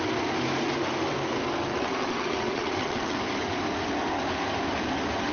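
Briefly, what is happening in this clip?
A field of Pro Stock dirt-track race cars' V8 engines running hard as the pack races around the dirt oval, a loud, steady, unbroken engine roar.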